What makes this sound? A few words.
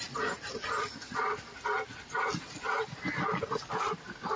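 dog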